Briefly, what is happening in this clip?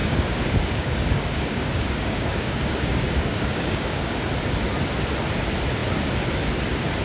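Steady rushing of a mountain waterfall and a stream cascading over rocks.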